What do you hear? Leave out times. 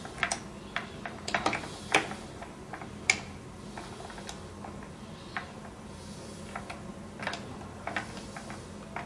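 Light, irregular metallic clicks and taps of a thin metal pin being worked against and into a glass patch door lock's metal case, spread unevenly throughout, with short busier spells.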